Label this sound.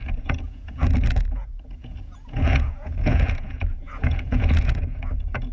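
dogs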